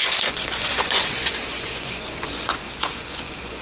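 Foil booster-pack wrapper crinkling in a short burst at the start, then a few soft clicks and rustles of trading cards being handled.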